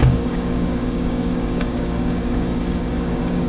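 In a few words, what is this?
plastic clips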